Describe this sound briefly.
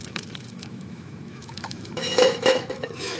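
Aluminium Trangia camp cookware clinking and ringing briefly as the pots are lifted and set down.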